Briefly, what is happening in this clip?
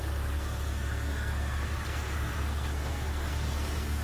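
A semi truck's diesel engine, a MaxxForce 13, and its tyres on the highway, heard from inside the cab while cruising: a steady deep drone with road noise.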